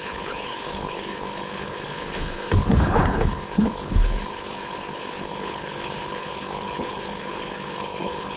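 A steady electric hum with several fixed tones, broken about two seconds in by a couple of seconds of muffled bumps and knocks.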